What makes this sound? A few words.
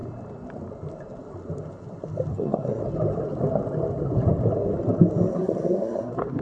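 scuba bubbles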